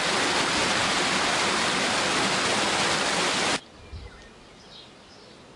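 Waterfall and rocky stream rushing in a loud, steady roar that cuts off suddenly about three and a half seconds in. After the cut there is a quiet background with a few faint, high bird chirps.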